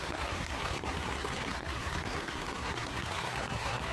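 Heavy rain falling steadily, with many single drops ticking sharply close by on the fabric of an umbrella overhead.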